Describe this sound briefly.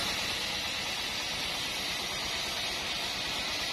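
Homemade band sawmill running steadily, its engine and band blade making a continuous, even drone with a strong high hiss.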